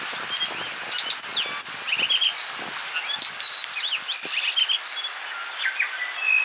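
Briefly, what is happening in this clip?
Tui singing: a varied run of quick whistles, clicks and sharp gliding notes.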